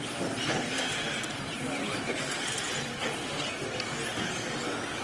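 Electric 1/10-scale RC buggies racing on a clay track: a steady mechanical clatter of gears and chassis with the high whine of electric motors.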